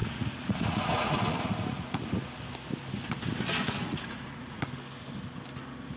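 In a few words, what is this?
basketball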